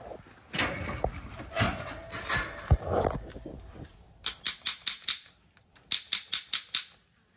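Black-throated monitor lizard crunching a soft-boiled egg with the shell on: irregular cracks at first, then from about halfway quick runs of sharp crunching bites, about five a second, in three bursts.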